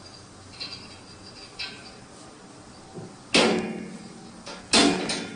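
Metal slide-bolt latch and wire door of a cage rattling as a cat paws at it: two light clicks, then two loud clanks with a brief rattle, about a second and a half apart in the second half.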